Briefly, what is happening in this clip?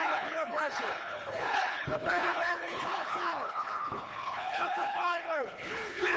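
Spectators shouting and yelling, several raised voices overlapping, some held in long falling yells, as a figure-four leglock submission is applied.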